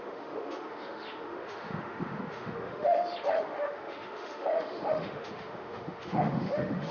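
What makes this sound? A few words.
dog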